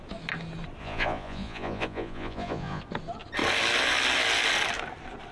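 Small clicks and knocks of a tool working on the intake hose and its clamp, then, about three and a half seconds in, a cordless ratchet runs for about a second and a half, backing off a hose clamp.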